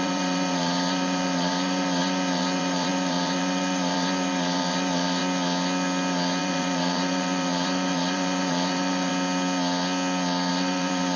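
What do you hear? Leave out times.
Engine-driven welder running steadily at one speed, with the crackle of the welding arc coming and going as the truck's broken frame is welded.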